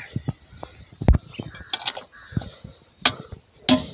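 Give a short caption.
Steel hand tools clinking and knocking on a dismantled diesel engine's casting as its bolts are undone: a run of separate sharp metallic clicks and clanks.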